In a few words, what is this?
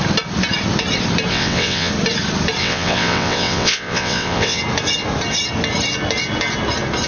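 spatula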